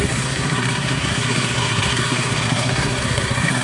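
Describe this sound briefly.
Royal Enfield Continental GT650's parallel-twin engine running steadily while riding.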